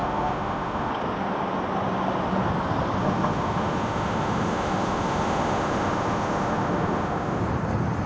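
Steady city traffic and street noise, recorded through a VHS camcorder's built-in microphone.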